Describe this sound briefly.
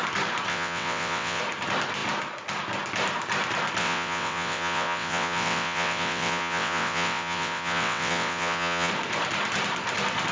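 Speed bag punched against a wooden rebound platform in a fast, continuous rattle of hits.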